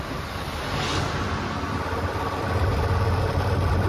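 A road vehicle on the move: a low engine and road rumble with a noisy rush over it, growing louder about three seconds in.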